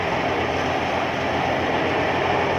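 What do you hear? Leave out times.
Tractor-driven wheat thresher running steadily under load as wheat sheaves are fed in, its drum and the Massey Ferguson tractor's engine making one continuous, dense mechanical drone.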